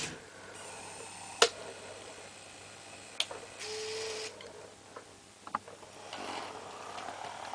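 Sharp clicks of the switches on a Kato N gauge turntable control unit and power pack. Near the end comes a faint, steady running sound of the small N gauge locomotive's motor as it drives off the turntable.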